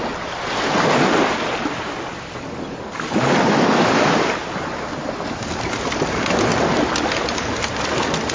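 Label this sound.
surf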